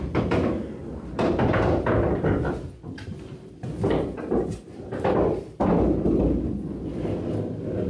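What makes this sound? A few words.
pool table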